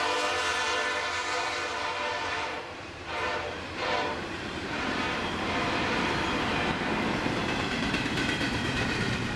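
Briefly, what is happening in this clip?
CSX freight locomotive's air horn sounding a chord of several notes in a series of long blasts with short breaks, the warning for a road crossing as the train approaches.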